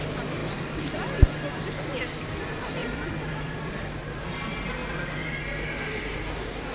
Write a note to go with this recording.
Aleksandra Chciuk, Bartek Talaga